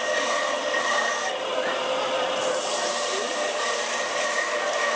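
Electric citrus juicer running with a steady motor whine, while orange halves are pressed onto the spinning reamer and the rind rasps against it. The rasping swells and eases as each half is pressed.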